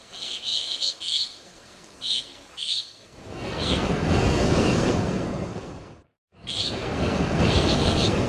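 Birds chirping in short repeated bursts over a steady outdoor rushing noise that swells about three and a half seconds in, with a brief dropout just before the middle.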